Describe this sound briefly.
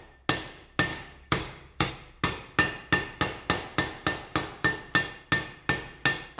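A hammer strikes a steel rod used as a drift, tapping the rear spring guide out of a CBC B19 air rifle's compression tube. There are about twenty sharp metallic blows, each with a brief ring.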